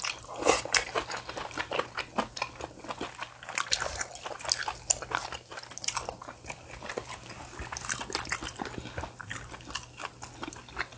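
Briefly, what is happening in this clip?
Close-miked eating: a person chewing and biting into food, with irregular crunches and clicks all the way through.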